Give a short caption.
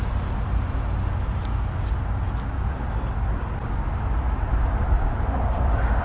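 Steel wool rubbing on a small metal fishing-reel part.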